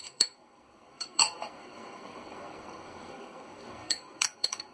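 Steel spoon clinking and scraping against white bowls as chopped vegetables are scraped from a small bowl into a larger one: a few quick clinks, a louder one about one and a half seconds in, a softer steady hiss after it, and another run of clinks near the end.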